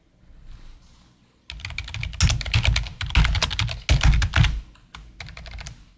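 Typing on a computer keyboard: an irregular run of key clicks, several of them sharp and loud, starting about two seconds in and stopping about a second before the end.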